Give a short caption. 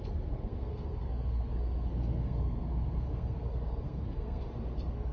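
Bus engine and drivetrain running with a steady deep rumble of road noise, heard from inside the cabin while the bus is under way.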